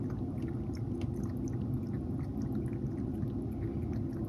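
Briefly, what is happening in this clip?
Cat crunching dry kibble from a bowl: faint, irregular small crunches and clicks over a steady low hum.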